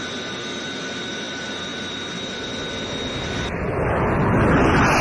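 Jet aircraft engines in flight: a steady rushing with a thin high whine. About three and a half seconds in, the whine drops away and a louder rush swells up.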